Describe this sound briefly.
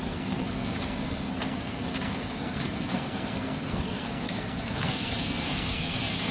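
Concrete mixer machine's engine running steadily on the site.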